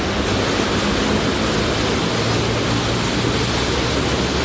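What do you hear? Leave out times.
Steady rush of floodwater surging through a storm-drain channel beneath a bridge.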